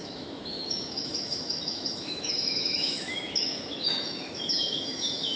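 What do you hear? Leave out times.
Recorded birdsong played over a loudspeaker as the dance's soundtrack: several birds chirping and trilling in flurries over a steady low rumble of ambient noise. The flurries come in two busy spells, one early and one late.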